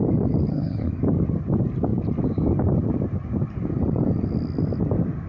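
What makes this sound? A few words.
wind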